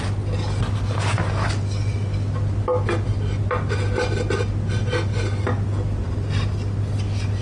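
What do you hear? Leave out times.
A cardboard parcel being opened and unpacked: irregular rustling and crinkling of bubble wrap and foam packing sheets.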